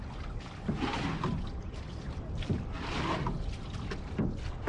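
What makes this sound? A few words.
water lapping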